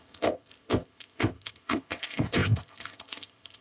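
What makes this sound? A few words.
slime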